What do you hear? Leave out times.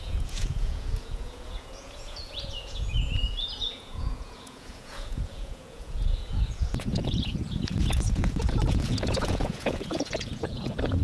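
Outdoor sound.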